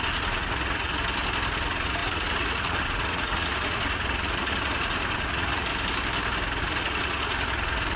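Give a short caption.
Mobile crane's diesel engine running steadily with a clattering idle while the crane holds a load on its hook.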